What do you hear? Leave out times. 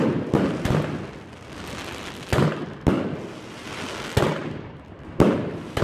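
Aerial fireworks shooting off one after another.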